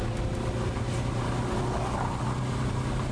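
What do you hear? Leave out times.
Motorized remote-controlled lifeguard rescue buoy running through pool water.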